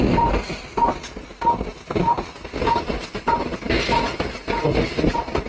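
Patient monitor beeping in time with the pulse: short high beeps, nearly two a second, over scattered clicks and knocks from handling the endoscopic equipment.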